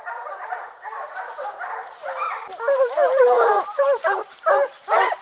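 A pack of bear hounds baying at a treed black bear, many barks and bawls overlapping, growing louder and closer from about three seconds in.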